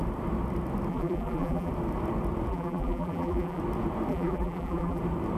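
Steady road and engine noise heard from inside a moving car's cabin, with a low steady hum running under it.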